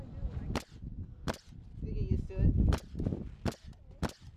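Pneumatic coil roofing nailer driving nails into asphalt shingles: five sharp shots at uneven intervals, mostly less than a second apart.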